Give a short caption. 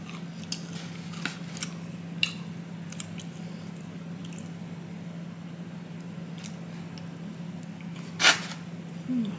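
Close-up chewing and biting of crispy breaded fried chicken tenders.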